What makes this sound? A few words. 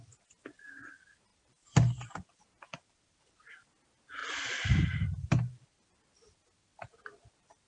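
mouse click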